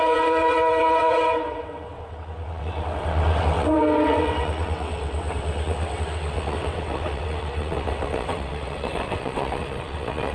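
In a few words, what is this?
train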